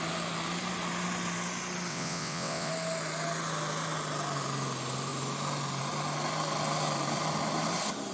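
Diesel engine of a farm-class pulling tractor running at full throttle under load, dragging a weight-transfer sled, with a high turbo whistle over it; the engine note steps down about halfway as the sled bears down. Near the end the whistle falls away steeply and the engine note drops.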